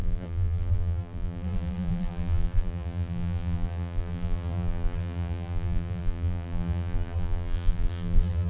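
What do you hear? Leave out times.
Sportfishing boat's engines running with a steady low hum, water rushing and churning around the hull, and wind buffeting the microphone.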